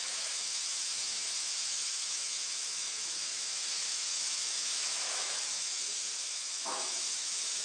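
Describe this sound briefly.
Percussion ensemble holding a steady, high hissing wash of sound, rain-like.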